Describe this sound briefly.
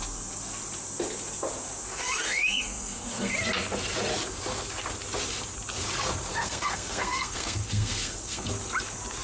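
Red panda cub squeaking.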